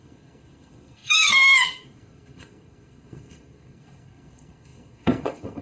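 A dog's toy squeaking twice in quick succession, the first squeak falling in pitch and the second held level. A few seconds later comes a knock followed by a light clatter and rattle.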